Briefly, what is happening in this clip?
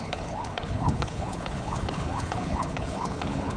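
Jump rope skipping on a concrete court.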